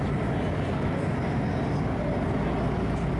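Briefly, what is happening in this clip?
Metro train running through a tunnel, heard from inside the carriage: a loud, steady rumble.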